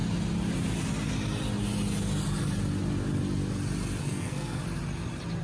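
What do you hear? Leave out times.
Road traffic.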